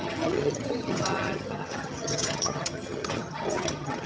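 Casino table ambience: soft background voices with casino chips clicking against each other as they are handled and placed, a few sharp clicks about two and a half seconds in.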